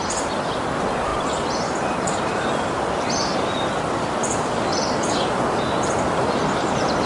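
Steady, quiet background ambience, a soft even hiss, with about a dozen short, faint high chirps scattered through it.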